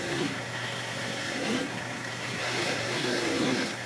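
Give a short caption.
Wood lathe running with a steady hum while a turning tool cuts into the spinning wooden spoon blank to part it off.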